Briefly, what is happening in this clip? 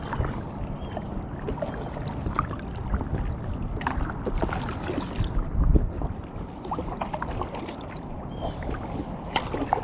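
Water sloshing and splashing around an inflatable packraft.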